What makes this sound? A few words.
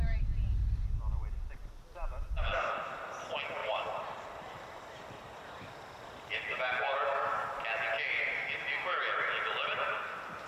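horse hooves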